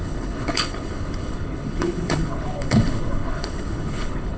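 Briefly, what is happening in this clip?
Donruss Optic football trading cards handled by hand: a few short sharp clicks and taps as cards are flipped through and a stack is set down.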